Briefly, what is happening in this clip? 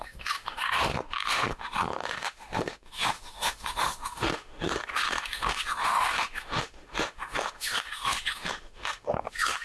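Ice cubes being bitten and chewed close to a clip-on microphone: a dense, irregular crunching and cracking of ice that runs on without a break.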